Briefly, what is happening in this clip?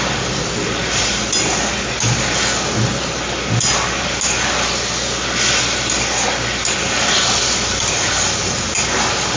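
Long steel spatula stirring thick tomato chutney with jaggery in a steel kadai over a gas flame. A steady sizzle runs under frequent, irregular sharp clinks of the spatula against the pan.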